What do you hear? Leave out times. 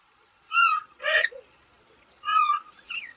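Purple swamphen calls played from a recording: a few short, sharp calls.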